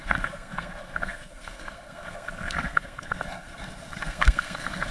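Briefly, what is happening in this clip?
Mountain bike riding over a rough track: a steady rattling and rumbling from the tyres and the bike's vibration.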